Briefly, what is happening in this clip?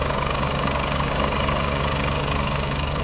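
MBB-Kawasaki BK 117 helicopter's twin turbine engines running on the ground with the main rotor turning: a steady turbine hiss and whine.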